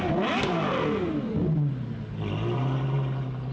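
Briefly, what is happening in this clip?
Novitec Ferrari F12 N-Largo S's V12 revving in quick rising and falling blips.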